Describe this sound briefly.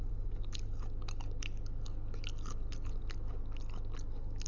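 Close-up chewing and crunching of edible clay, Ural clay soaked in blue Uzbek clay, with sharp crunches and mouth clicks scattered throughout over a steady low hum.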